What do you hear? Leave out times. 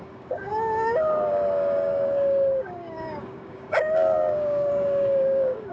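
French bulldog howling.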